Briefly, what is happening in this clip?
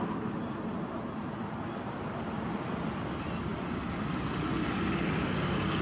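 Motor vehicle traffic running nearby.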